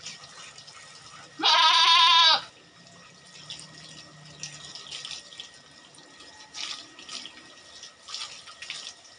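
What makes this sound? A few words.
goat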